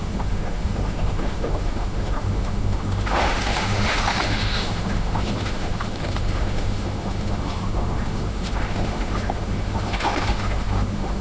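Steady low rumble of wind on the microphone, with faint splashing from a hooked fish at the surface by the landing net. A high buzzing starts near the end.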